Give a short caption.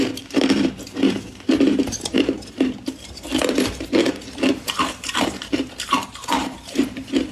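Hard clear ice being bitten and chewed.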